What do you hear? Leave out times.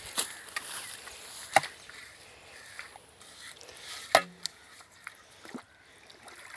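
Broad-bladed hoe chopping into and scooping wet mud in a shallow irrigation ditch, with water sloshing. Irregular sharp strokes.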